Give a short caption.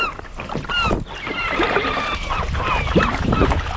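A flock of gulls calling over and over, many short overlapping cries, as they lift off the mudbank, with kayak paddle strokes splashing in the water underneath.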